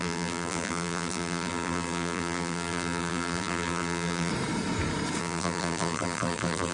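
Camp stove burner running under a pot of pasta at a rolling boil: a steady rushing hiss. About five and a half seconds in comes a quick series of sharp metallic taps, a stirring utensil knocked against the pot.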